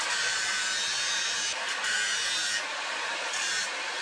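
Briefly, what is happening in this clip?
Angle grinder's abrasive disc grinding the edge of a steel blade cut from a motorcycle brake disc.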